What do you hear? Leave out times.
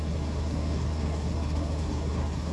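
Montoya 5 HP belt-driven piston air compressor running steadily under its FAW electric motor, with a loud, even machine hum.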